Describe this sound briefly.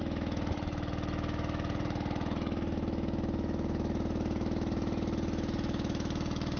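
Engine of a motorized outrigger boat (bangka) running at a steady, unchanging speed while the boat is underway.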